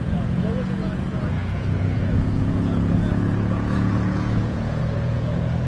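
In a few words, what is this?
engine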